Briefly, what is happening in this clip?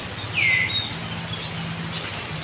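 Outdoor ambience: a steady low hum and noise bed with faint, scattered high bird chirps.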